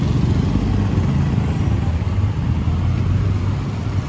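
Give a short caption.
Street traffic on a narrow road: small motorcycle and motorcycle-tricycle engines running steadily, swelling louder several times as vehicles pass and fading again.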